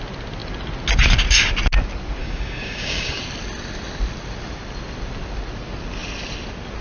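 About a second in, scraping and knocking close to the microphone for about a second, ending in one sharp knock. After it come two soft swishing washes of small waves on a pebble shore.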